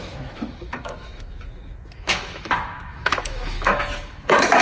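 Scattered light clicks and knocks as oscilloscope test leads and their clamps are handled, with a louder clatter near the end.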